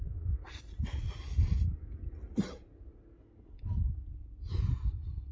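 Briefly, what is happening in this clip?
A man coughing and breathing out hard in several short bursts, reacting to the strong smell of a freshly opened tin of fermented herring.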